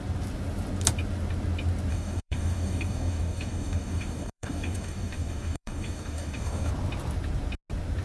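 Semi-truck tractor's diesel engine droning steadily in the cab, with a turn signal ticking about twice a second. The audio cuts out briefly four times.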